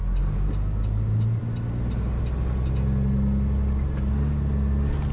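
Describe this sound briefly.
Straight-piped Cummins diesel of a Peterbilt 379 running under load, heard from inside the cab.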